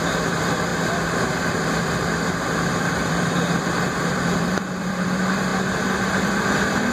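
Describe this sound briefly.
Airliner cabin noise while taxiing.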